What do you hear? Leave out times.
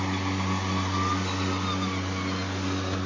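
Ego Power+ Select Cut XP 56-volt battery self-propelled lawnmower running steadily while mowing. It makes a constant electric motor and blade hum with a higher whine that wavers slightly in pitch.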